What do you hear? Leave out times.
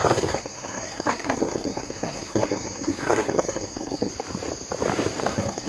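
Rustling and crackling of a protective bee suit being pulled on.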